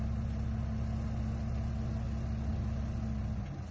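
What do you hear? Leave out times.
Diesel dump truck engine running steadily while its hydraulic hoist tips the loaded bed to dump dirt. The engine drops back a few times and picks up again.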